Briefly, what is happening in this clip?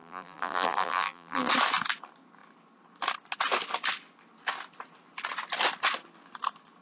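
Plastic cheese package crinkling and rustling by hand in irregular bursts as it is worked open.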